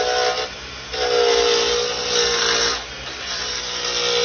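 Round carbide turning tool scraping a spinning Jatoba blank on a wood lathe, in three passes with short breaks, over a steady hum.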